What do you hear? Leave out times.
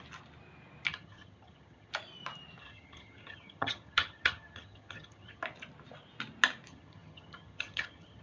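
Metal spoon stirring thick white glue in a small ceramic dish: irregular clicks and taps of the spoon against the dish.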